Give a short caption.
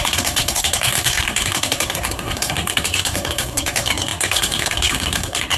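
Fast, steady typing on a Tofu65 mechanical keyboard fitted with stock FFF switches, a brass plate and black PBT keycaps: a dense stream of key clicks and bottom-outs.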